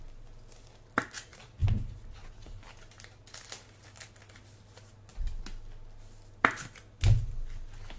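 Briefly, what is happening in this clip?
Trading-card packaging being handled: rustling and tearing of wrappers, with scattered sharp clicks and about eight soft thumps on the table.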